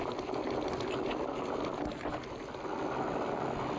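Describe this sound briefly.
Fat bike rolling fast down a dirt singletrack: a continuous rumble of the tyres on the ground, with the bike knocking and rattling over bumps all the way through.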